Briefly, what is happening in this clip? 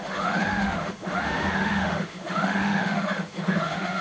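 Computer-guided longarm quilting machine stitching: a steady motor hum under a whine that rises and falls in pitch.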